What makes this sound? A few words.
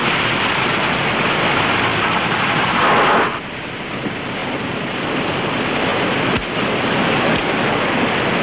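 surf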